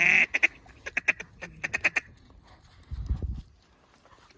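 Duck quacking: one long loud quack at the start, then runs of quick, evenly spaced quacks. A brief low rumble comes a little past three seconds in.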